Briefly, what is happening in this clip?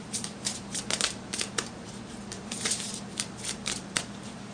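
A deck of tarot and oracle cards being shuffled by hand: a run of quick card flicks and snaps.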